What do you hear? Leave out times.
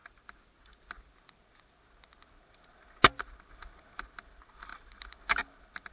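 Mountain bike rattling and clicking as it rides over a rough dirt trail: chain and components clatter over bumps.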